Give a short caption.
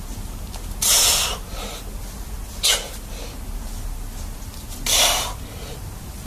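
A man breathing hard under exertion during kettlebell cleans and goblet squats with a 32 kg bell.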